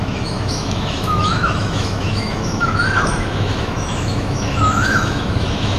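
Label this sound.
owl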